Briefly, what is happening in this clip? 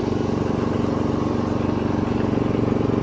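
Castle Garden ride-on lawn mower engine running steadily at full throttle.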